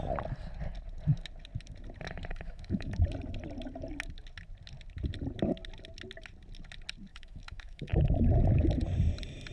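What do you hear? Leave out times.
Underwater gurgling.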